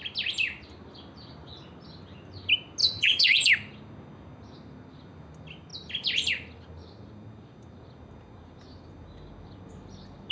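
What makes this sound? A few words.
saltator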